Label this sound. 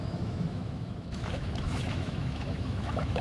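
fish splash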